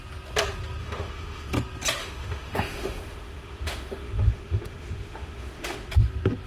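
Scattered light clicks and taps of small hand tools and a motorcycle brake master cylinder being handled and set down on a towel-covered workbench, with one soft low thud near the end. A faint steady hum runs underneath.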